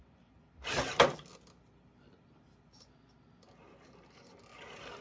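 A short clatter about half a second in, ending in a sharp knock that is the loudest sound; otherwise faint background noise that grows louder toward the end.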